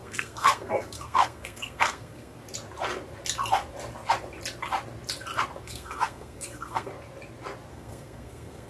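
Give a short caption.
Cherry tomatoes being bitten and chewed close to the microphone.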